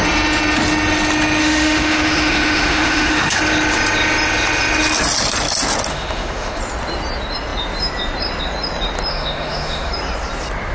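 A steady pitched tone lasting about six seconds, with a few clicks near its end, then birds chirping over faint background noise.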